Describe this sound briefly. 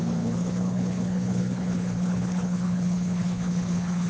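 Yamaha personal watercraft (jet ski) engine under throttle.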